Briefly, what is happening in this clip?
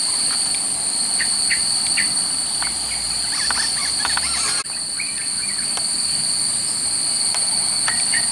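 Steady high-pitched drone of insects, two unbroken high tones, with a few short chirps now and then.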